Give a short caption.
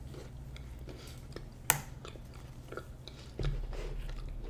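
Close-miked eating of a thick frosted cookie: bites and chewing, with crunches and sharp mouth clicks scattered throughout, over a steady low hum.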